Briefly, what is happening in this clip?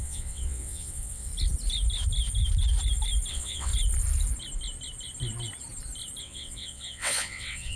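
A bird calling in quick runs of short, repeated chirps over a low wind rumble.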